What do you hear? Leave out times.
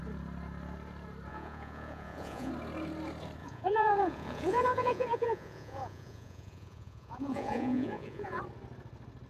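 Motorcycle engine running under the voices of several people talking.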